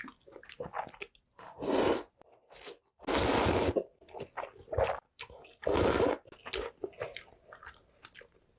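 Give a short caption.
Close-miked eating.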